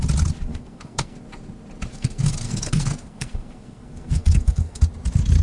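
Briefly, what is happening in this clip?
Computer keyboard being typed on in fast runs of keystrokes, broken by short pauses.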